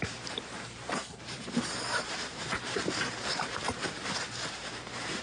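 Handling noise from a hand-held phone: faint, irregular clicks and rustles over a low steady hum.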